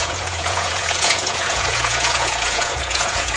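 Tap water running into a basin of green mussels while hands rub and swish the shells in the water, with brief splashes: the mussels being washed.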